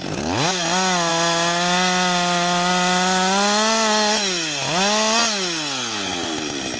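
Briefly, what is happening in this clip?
Husqvarna 560 XP two-stroke chainsaw cutting through a fallen log at full throttle, its engine pitch wavering as the chain bites.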